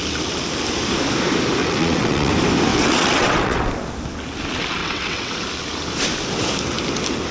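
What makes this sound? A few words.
waves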